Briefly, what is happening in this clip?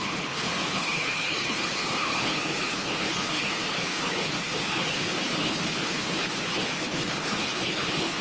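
Westinghouse jet engine mounted in a school bus, running loud and steady: a rushing noise with several high whining tones.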